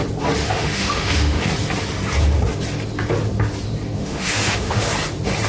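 Plastic spatula scraping thick, wet rice-and-maize batter out of one plastic bowl into another: irregular soft scrapes, light knocks of spatula and bowl rims, and wet slaps of batter.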